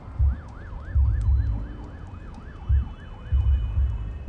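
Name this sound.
siren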